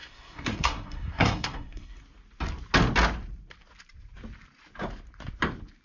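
Heavy thuds and knocks from the metal body and doors of an old Volkswagen Kombi van, in several bursts, loudest about two and a half seconds in.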